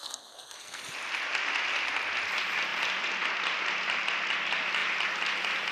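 An audience applauding in an archival speech recording. The applause swells about a second in and then holds steady.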